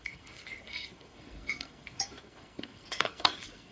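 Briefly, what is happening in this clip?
Metal knife and fork clinking and scraping on a ceramic plate while cutting food, with close-up chewing between.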